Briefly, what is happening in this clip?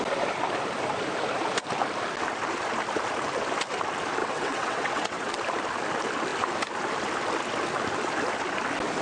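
A shallow rocky stream rushing and splashing over stones in a steady wash of water.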